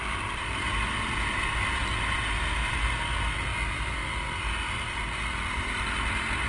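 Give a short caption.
Dirt bike engine running steadily as it rides along, heard through a helmet-mounted camera with a heavy rumble of wind noise on the microphone.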